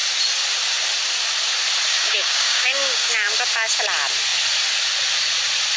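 A steady hiss runs throughout, with a woman talking briefly in the middle.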